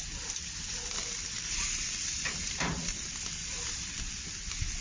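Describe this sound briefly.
Pork chops sizzling steadily on an infrared grill burner, with a few sharp metal clicks of tongs on the grate as the chops are flipped.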